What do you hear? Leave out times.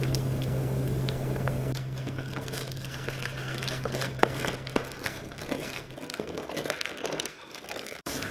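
Beeswax-coated cloth wrap crinkling and crackling in irregular rustles as hands fold and squeeze it into a pouch.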